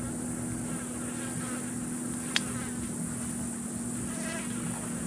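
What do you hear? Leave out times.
Flies buzzing around dead fish, a steady low drone.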